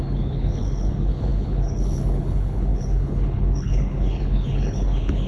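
Small birds chirping in short, high, repeated notes, busier in the last two seconds, over a steady low hum and background noise. A single sharp click about five seconds in.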